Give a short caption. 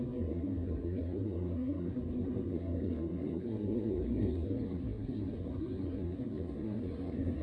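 An N700A-series Shinkansen running at high speed, heard inside the car through a phone pressed against the window glass: a steady, loud, low rumble.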